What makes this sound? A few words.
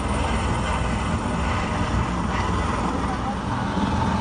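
helicopter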